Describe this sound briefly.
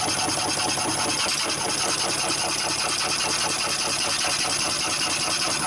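Mini lathe running at about 300 rpm while a tailstock twist drill cuts into a spinning brass door knob, boring the hole out to tapping size for a quarter-inch BSP thread.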